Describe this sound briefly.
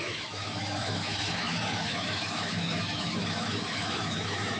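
Moringa seed skin-cleaning machine running: seeds rattling and tumbling inside its slowly turning perforated metal drum, with a steady motor hum beneath an even, continuous hiss of the seeds.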